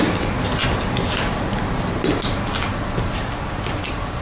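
Paper-handling sounds as cardstock pieces are pressed down and positioned with pop-up foam adhesive: soft rustling with a few scattered light clicks and taps.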